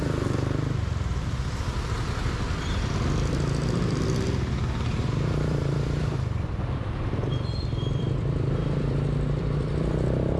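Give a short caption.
Motorcycle engine running steadily while riding slowly through traffic, with road and wind noise.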